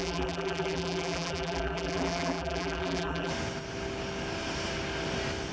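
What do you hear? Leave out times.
Airbus A321 airliner's turbofan engines at taxi power as the jet rolls past: a steady jet rush with two steady whining tones over it.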